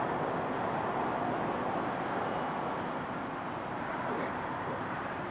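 Steady rushing engine noise.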